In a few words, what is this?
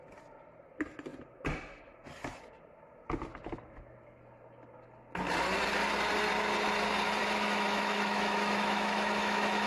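blender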